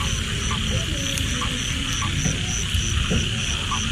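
Night chorus of crickets and frogs: one insect chirps in an even pulse about three times a second over a steady high insect hiss, with short frog calls now and then.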